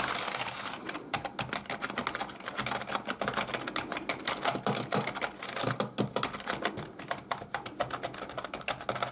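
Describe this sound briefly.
Typing on a Cherry G83-6105 (RS 6000 M) membrane keyboard.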